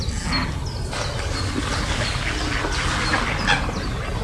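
Wild birds chirping and calling, many short calls overlapping, with one louder call near the end.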